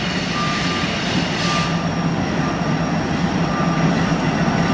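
Diesel freight locomotives approaching with a steady engine drone that grows a little louder toward the end. A short high beep repeats about once a second.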